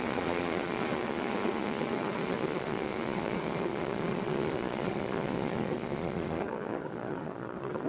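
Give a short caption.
The 1935 Red Lightning Train's Frichs diesel engines running as the train rolls slowly past, with its wheels on the rails.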